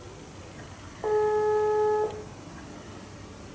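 Smartphone speaker playing a call's ringing tone: one steady beep about a second long, heard while an outgoing video call waits to be answered.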